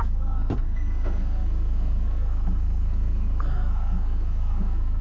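Motorhome engine idling steadily with a low hum, heard from inside the cab. A few sharp clicks or knocks cut through it, the loudest near the end.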